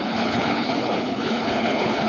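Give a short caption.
Watercraft engine running steadily, a constant hum over rushing water and spray.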